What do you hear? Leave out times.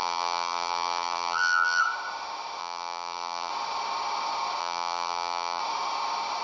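Sound decoder of a standing SBB model electric locomotive playing its idle sound through its small speaker: a steady hiss of fans with a fixed hum.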